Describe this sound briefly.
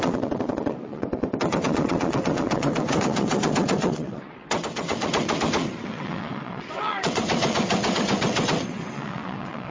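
M2 .50-calibre heavy machine gun fire in long bursts of rapid, evenly spaced shots. There are about five bursts with short pauses between them.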